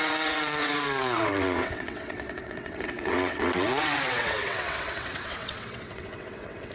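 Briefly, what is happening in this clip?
Corded electric chainsaw cutting a tree limb.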